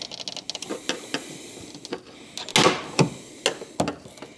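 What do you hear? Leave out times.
Plastic retaining clips of a Mitsubishi Minicab door trim panel popping loose as the panel is pried off without trim tools: scattered clicks and rattles.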